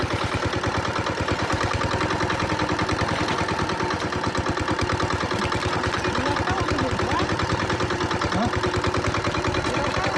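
Small engine of a water pump running steadily with a fast, even beat.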